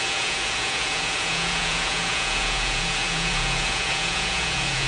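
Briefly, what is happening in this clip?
Loud, engine-like mechanical roar.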